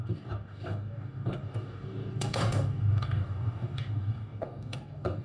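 Tailor's shears snipping and clicking through cotton dress fabric on a table, with light handling of the cloth and one louder clack about two and a half seconds in, over a low steady hum.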